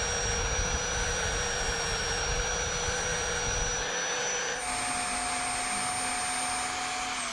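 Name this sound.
angle grinder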